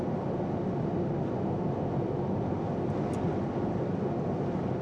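Steady road and engine noise inside a moving car's cabin, a constant low rumble without breaks.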